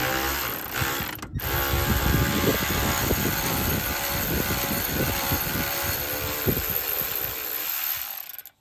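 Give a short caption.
A few light metallic clicks of hand-tool work.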